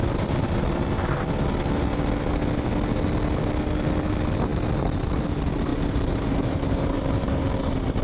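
KTM sport bike's single-cylinder engine running at a steady highway cruise, heard from on board with heavy wind rumble on the microphone; its note drifts slightly lower in the second half.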